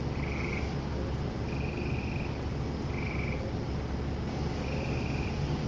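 Night chorus of frogs and insects: a steady high-pitched insect trill over a dense low chorus, with short trilled calls at two slightly different pitches coming in turn about every second or so.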